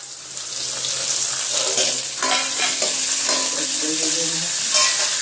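Sliced onions sizzling in hot oil in a steel kadhai, stirred with a steel ladle that scrapes and clinks against the pan a few times.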